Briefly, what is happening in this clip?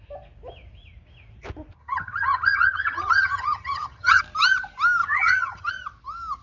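Doberman puppies squealing and whining.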